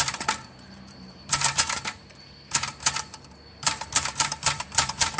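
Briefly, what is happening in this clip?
Typing on a 1935 Imperial 'The Good Companion' No. 1 portable typewriter: its typebars strike the platen in quick runs of sharp clacks, one run per word, with short pauses between them.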